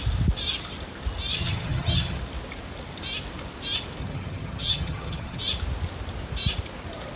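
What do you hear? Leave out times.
A bird calling in a long run of short, sharp, high notes.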